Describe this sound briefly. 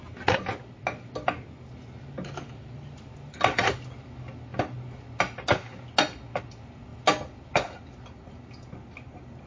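A spatula stirring and breaking up minced chicken simmering in a little water in a metal pot, with irregular knocks and scrapes against the pot, over a low steady hum.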